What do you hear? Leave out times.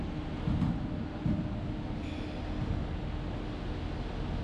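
Gym noise: a steady low rumble with a hum that comes and goes, and scattered knocks and clanks throughout.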